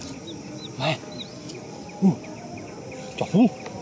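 A voice calling out short, rising-and-falling calls ("uu", "maa", Thai for "come") three times, a little over a second apart, the last the loudest, over faint high chirps.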